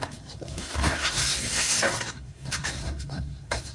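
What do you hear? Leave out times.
Paper pages of a large colouring book being turned and handled: faint, irregular rustles and swishes of paper.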